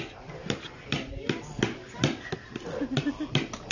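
Kitchen knife chopping vegetables, a sharp knock against the surface beneath with each stroke, about two or three strokes a second. Faint voices talk softly in the middle.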